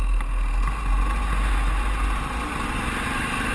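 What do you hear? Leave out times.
Two-stroke engine of a 2001 KTM 200 EXC dirt bike.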